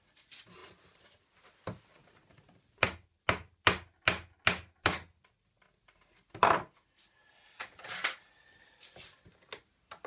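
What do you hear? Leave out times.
Hammer striking a pallet-wood frame.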